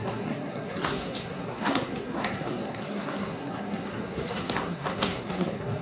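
A mink plunging its head and body into a small glass tank of water to catch goldfish, with irregular splashes and water sloshing, several sharp splashes a second or so apart.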